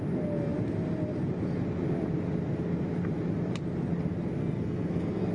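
Steady cabin noise inside a Boeing 787-8 airliner descending through cloud: the even drone of engines and airflow heard from a window seat, with a single small click about three and a half seconds in.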